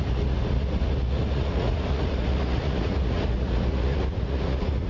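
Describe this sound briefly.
Motorcycle riding at a steady speed: the engine runs evenly under a steady rush of wind buffeting the microphone.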